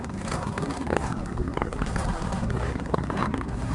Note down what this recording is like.
winter days with woodpecker and poeple scating on the Vltava river, prague favourite sounds